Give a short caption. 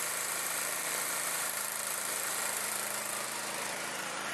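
John Deere LT160 lawn tractor engine starting.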